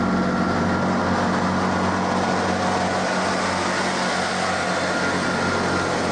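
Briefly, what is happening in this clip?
Chiltern Railways diesel multiple unit passing close by, its underfloor diesel engines droning steadily over the rumble of wheels on rail.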